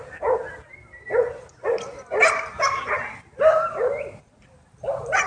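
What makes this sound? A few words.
dog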